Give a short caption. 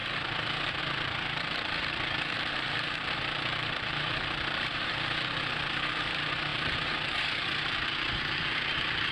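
Quad (ATV) engines running steadily at riding speed under a constant rushing noise.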